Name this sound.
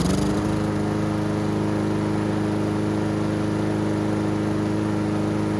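lawn mower engine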